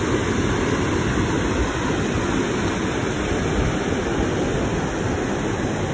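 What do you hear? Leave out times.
Tokumm Creek's water rushing steadily through the narrow limestone gorge of Marble Canyon.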